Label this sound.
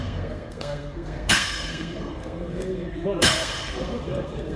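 barbell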